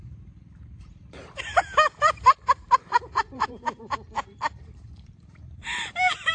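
A child laughing in rapid, high-pitched bursts, about five a second, in one long run from about a second in and again near the end, over a low steady rumble.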